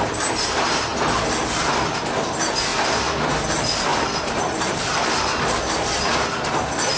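Automatic shoelace tipping machine running, a repeated mechanical stroke about once a second over a steady low machine hum.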